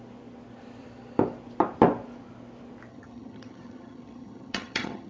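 Small hard objects set down and handled on a wooden tabletop: three sharp knocks about a second in, then two more near the end.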